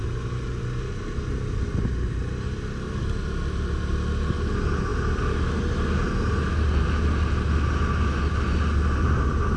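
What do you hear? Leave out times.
Stels Guepard 850 ATV engine running steadily while riding off-road.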